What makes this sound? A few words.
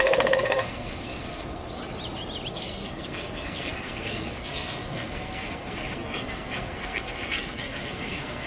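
birds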